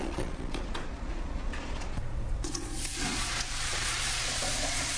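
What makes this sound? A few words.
fizzing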